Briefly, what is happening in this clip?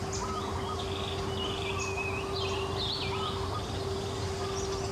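Birds chirping and twittering again and again over a steady low background hum.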